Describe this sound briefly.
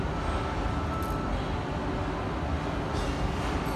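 Steady machine hum from an Amada HG1003 ATC press brake running during setup, with a few faint clicks.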